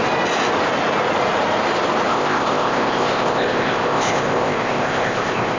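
Steady street traffic noise from passing road vehicles, an even wash of sound without breaks.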